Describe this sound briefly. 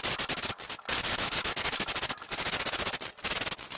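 Aerosol spray-paint can spraying.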